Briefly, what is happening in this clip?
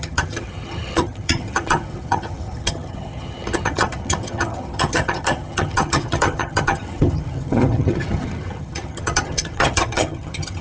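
Runs of light metallic clicks and ticks, with a few duller knocks, as screws are started and driven by hand into a parking brake boot retainer plate.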